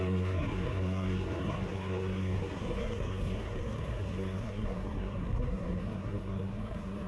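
Kubota DC-70 combine harvester running steadily as it cuts standing rice, its diesel engine a constant drone.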